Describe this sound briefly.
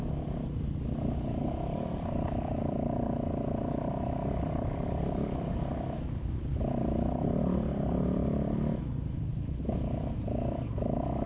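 Off-road trail motorcycle engine running at a steady note, dropping off briefly several times as the throttle is eased.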